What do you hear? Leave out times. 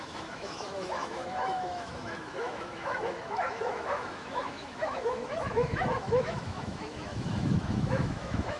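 Dogs barking and yipping in short scattered calls, with people talking.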